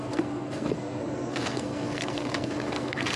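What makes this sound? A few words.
plastic bag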